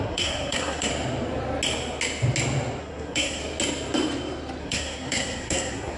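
A steel blade striking hard repeatedly in short runs of two or three, each knock leaving a brief metallic ring.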